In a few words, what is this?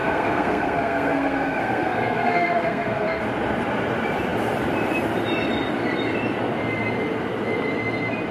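train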